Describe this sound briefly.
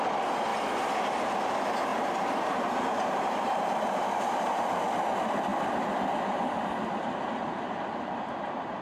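MBTA Red Line subway train running over the rails of a bridge: a steady, loud noise of wheels on track.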